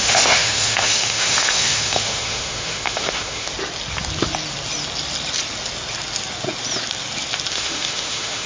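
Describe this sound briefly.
Banana flower and greens sizzling in a pot over a crackling wood fire.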